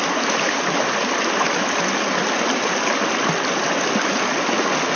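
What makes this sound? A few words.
stream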